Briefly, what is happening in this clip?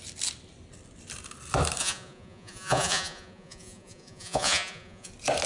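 A kitchen knife slicing through crisp napa cabbage stems on a wooden cutting board, each cut a sharp crunch.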